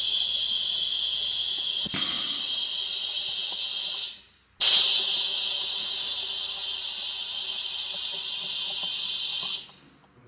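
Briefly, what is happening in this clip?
Compressed air hissing into a car tyre through an inflator on the valve.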